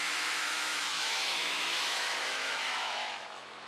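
Open-frame ice drag-racing buggy with an exposed engine running at full throttle as it accelerates away down the track. It is loud and steady, then drops off about three and a half seconds in as it pulls away.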